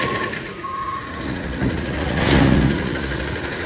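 Front-loading CNG garbage truck: its reversing alarm sounds a steady high beep that stops about one and a half seconds in, then the truck's engine noise swells and is loudest a little past halfway.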